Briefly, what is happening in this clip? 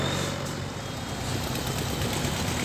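JCB 3DX backhoe loader diesel engines running steadily under load while digging soil.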